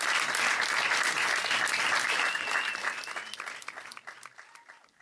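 Applause, a dense patter of many hands clapping, fading out over about four seconds.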